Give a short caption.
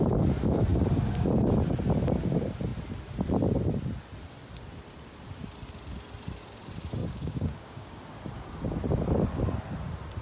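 Wind buffeting the phone's microphone in gusts, with a low rumble.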